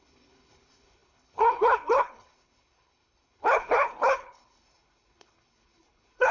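A large dog barking in three quick runs of two to four barks each, about two seconds apart.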